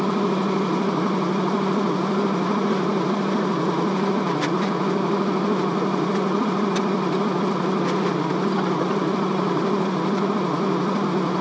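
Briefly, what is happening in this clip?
An engine or motor running steadily at a constant pitch.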